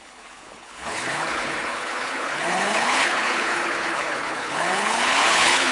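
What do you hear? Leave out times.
Mercedes-Benz 380 SL's V8 revved at standstill, heard at the twin exhaust tips: four throttle blips, each rising in pitch and falling back to idle.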